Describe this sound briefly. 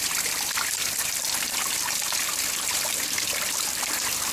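Water trickling from a copper water feature, running off its copper leaves in thin streams and splashing onto pebbles below. It is a steady trickle full of small droplet splashes.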